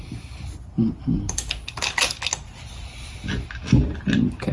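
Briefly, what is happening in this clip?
Irregular metallic clicks and clinks as a motorcycle cam support plate assembly is handled, taken from a bench vise and set down on a workbench, with a few sharper knocks scattered through.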